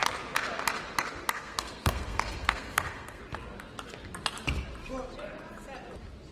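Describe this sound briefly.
Table tennis ball clicking sharply again and again against the table and paddles.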